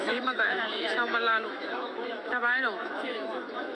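Overlapping chatter of several voices talking at once, with no other sound standing out.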